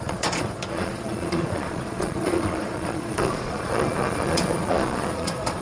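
Handling noise of wires being worked through a slotted plastic wire channel: light rustling and scraping with a few sharp plastic clicks, the loudest about half a second in and again near the middle.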